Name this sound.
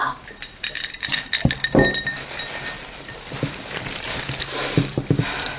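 glass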